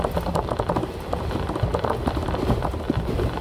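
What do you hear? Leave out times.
Cabin sound of a moving diesel railcar: a steady low rumble of engine and running gear under a constant clatter of many small ticks and knocks from the wheels and rattling fittings.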